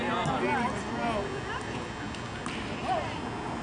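Scattered voices of spectators and players around a baseball field, with one sharp click a little past halfway.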